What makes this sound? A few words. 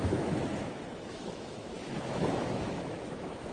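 wind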